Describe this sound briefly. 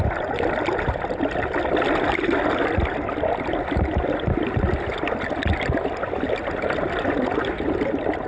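Churning, gurgling sea water and bubbles swirling in a whirlpool vortex, heard with the microphone underwater, with irregular low thumps throughout.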